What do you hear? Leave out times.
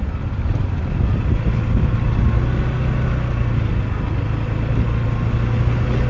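Shineray Urban 150 motorcycle's small 150 cc engine running at low road speed on cobblestones, with wind on the microphone.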